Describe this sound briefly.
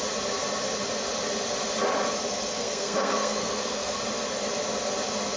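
Baldwin steam locomotive hissing steadily as it vents steam.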